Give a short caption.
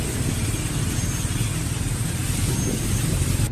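Rushing road and wind noise of a vehicle moving along rain-wet streets, picked up by a phone's microphone.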